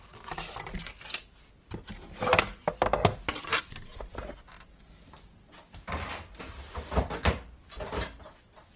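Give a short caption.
Clicks, knocks and rubbing from working a hand-cranked die-cutting machine as the cutting plates and cardstock are fed in, cranked through and lifted out.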